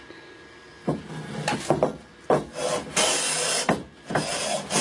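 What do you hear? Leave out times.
Hand plane shaving the face of a wooden frame strip in a series of quick repeated strokes.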